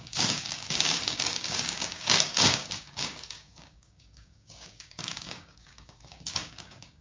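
Clear plastic bag crinkling as hands rummage in it, dense and loud for the first three seconds, then a few softer rustles later on.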